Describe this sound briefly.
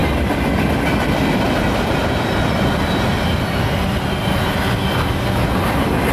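Freight train passing close by.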